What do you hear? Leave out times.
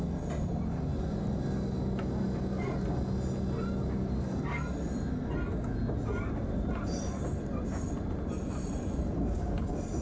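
Regional diesel railcar running, heard from inside the driver's cab: a low engine drone, with wheels squealing intermittently and clicking over points and rail joints.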